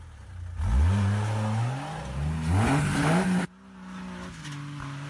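Off-road 4x4 engine revved hard under load in the mud, its pitch climbing steeply twice. After an abrupt cut, a Jeep Wrangler's engine runs at moderate revs, its pitch rising and falling gently.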